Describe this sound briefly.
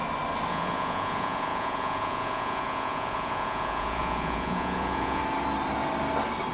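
Steady running hum of a powered-up CNC Swiss turn lathe, several steady tones layered together.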